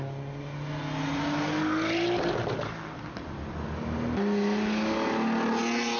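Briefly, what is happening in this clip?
Modified cars accelerating hard away from a car meet, engine note climbing steadily in pitch.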